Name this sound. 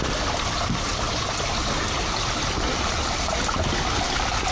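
stream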